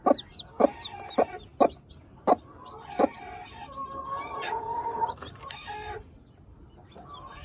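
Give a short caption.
Newly hatched chick peeping over and over.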